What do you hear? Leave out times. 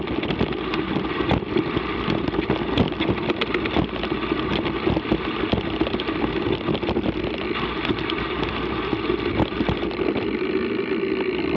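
Mountain bike riding along a rough dirt track: a steady muffled rumble of tyres and wind with constant small rattling clicks from the bike.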